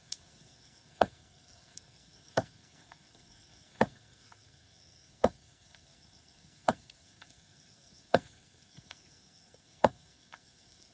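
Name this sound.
clicks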